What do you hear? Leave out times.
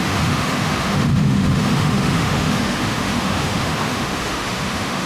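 Steady heavy rain in a thunderstorm, with several low rumbles of thunder swelling and fading, one coming in abruptly late on. The storm is already weakening.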